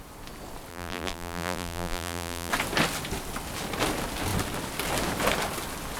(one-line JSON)
{"title": "Srem, allotments nearby gravel pit, greenhouse", "date": "2009-12-25 19:58:00", "description": "plastic walls of a greenhouse fluttering in strong wind, recorded while standing inside", "latitude": "52.08", "longitude": "16.99", "altitude": "74", "timezone": "Europe/Warsaw"}